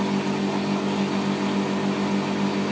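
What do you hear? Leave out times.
Aquarium equipment running: a steady low electrical hum over a faint even hiss.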